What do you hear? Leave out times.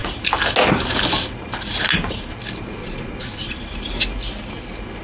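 A few light clicks and knocks of metal parts being handled while a new cord is threaded through the recoil starter pulley of an Iseki KF340 engine.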